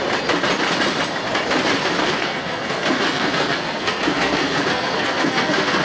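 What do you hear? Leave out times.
Freight cars of a Florida East Coast Railway train rolling past close by: a steady rumble and rattle of steel wheels, with repeated clickety-clack as the wheels cross the rail joints.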